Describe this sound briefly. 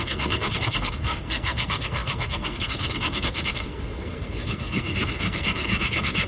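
Graphite pencil faintly scratching on paper in quick back-and-forth shading strokes, stopping briefly a few times.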